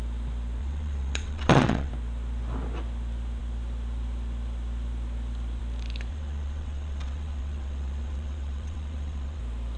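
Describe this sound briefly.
A steady low hum.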